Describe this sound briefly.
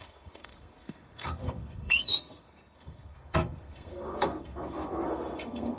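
Metal clunks and a drawn-out rustling scrape as a car's hood is released and lifted open.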